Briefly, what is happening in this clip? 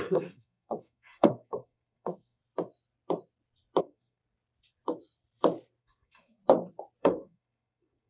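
Writing on a board.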